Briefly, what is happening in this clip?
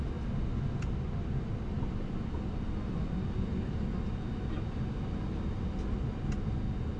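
Steady low rumble on a Boeing 737-800 flight deck as the airliner taxis on idling engines, with a faint steady whine and a few light clicks.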